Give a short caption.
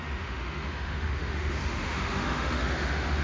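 Outdoor street ambience.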